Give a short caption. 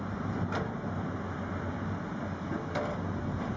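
Diesel engines of a Case tracked excavator and a wheel loader running steadily under load during demolition work.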